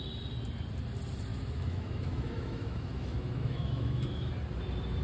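Steady low rumble of road traffic, with a faint high tone briefly at the start and again near the end.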